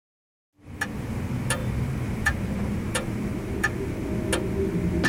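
Steady, evenly spaced ticking, about one and a half ticks a second, like a clock, over a low steady hum. It starts about half a second in, after a moment of silence.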